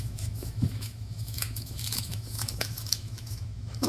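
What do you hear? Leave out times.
Shiny foil gift bow crinkling and rustling as Bengal kittens paw and bite at it, with many small clicks, over a steady low hum.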